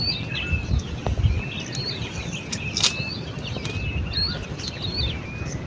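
Small birds chirping, short up-and-down calls about twice a second, over a low rumble of outdoor background noise, with a few faint sharp clicks.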